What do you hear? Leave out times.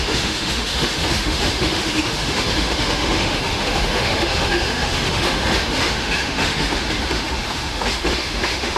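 Freight wagons of a long goods train rolling past close by (covered hoppers, a tank car and open gondola cars), their wheels clattering over rail joints in quick, continuous runs of clacks over a steady rumble of bogies on the track.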